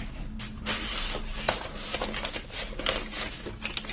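Paper rustling and scraping as a vinyl record in its white paper inner sleeve is slid into its cardboard album jacket, with a few short sharp clicks along the way.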